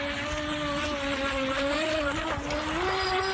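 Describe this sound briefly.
Atomik Barbwire RC racing boat's brushless electric motor whining as the boat runs across the water, its pitch rising and falling several times with the throttle.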